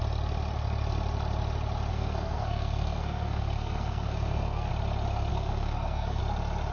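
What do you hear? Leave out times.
Eicher 548 tractor's three-cylinder diesel engine running steadily under load while driving a rotavator through the soil.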